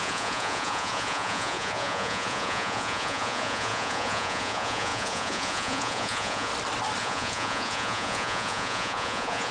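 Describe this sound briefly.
Chicken karaage deep-frying in a commercial stainless deep fryer, the hot oil sizzling steadily.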